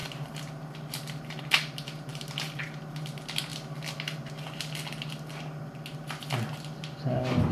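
Plastic wrapper crinkling and crackling as it is peeled off a slice of processed cheese, in quick irregular crackles, over a steady low hum.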